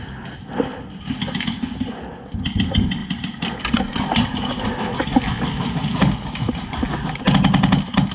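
HPA-powered airsoft rifle with a Polarstar Jack engine firing: scattered shots, then a rapid burst of about eight shots lasting under a second, about seven and a half seconds in, and a couple more shots near the end.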